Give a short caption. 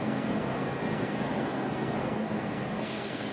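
R62A subway train standing at the platform, its equipment humming steadily.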